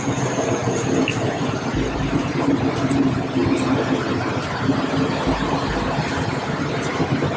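Steady, fairly quiet room noise: an even hiss with a faint low hum and a few brief low rumbles.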